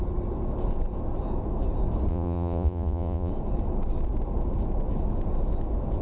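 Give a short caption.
Car driving at a steady speed, heard from inside the cabin: a steady low rumble of engine and tyres on the road.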